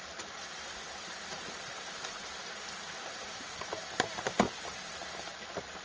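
Ice climber's ice tools and crampons striking the ice of a frozen icefall: a cluster of sharp knocks about two-thirds of the way through, the loudest two about half a second apart, with a few smaller ones shortly after, over a steady hiss.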